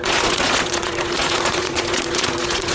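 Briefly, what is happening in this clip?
Plastic shopping bag crinkling and rustling with dense, irregular crackles as it is opened and items are pulled out of it.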